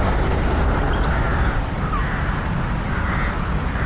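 Distant birds calling: a series of short harsh caws repeating every second or so, with a few faint high chirps, over a steady low rumble.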